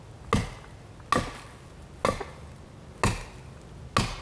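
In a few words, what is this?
wood chopping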